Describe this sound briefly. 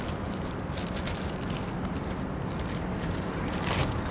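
Steady rushing hiss with irregular crackles, typical of wind buffeting the camera microphone, over a low background of street traffic.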